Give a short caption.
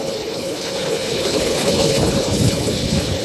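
Steady roar of a commercial kitchen's gas range and exhaust hood.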